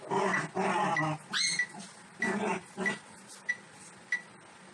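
Puppy whining and yelping, with a sharp rising yelp about one and a half seconds in, then falling quiet in the second half. A short tick repeats evenly about every two-thirds of a second.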